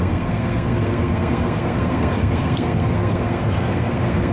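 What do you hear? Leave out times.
MTR M-Train electric multiple unit heard from inside the car, rolling and slowing to a stop at a station.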